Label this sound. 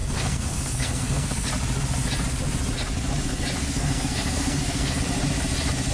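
steam engine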